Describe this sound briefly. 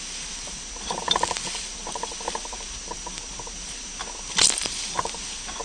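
Underwater sound of churning water around a boat-mounted camera just below the surface: bubbles and splashes pattering and crackling, over a faint steady high whine.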